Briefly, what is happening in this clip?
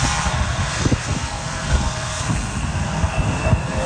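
Airliner engines running: a loud, steady rush of engine noise with two constant whining tones through it.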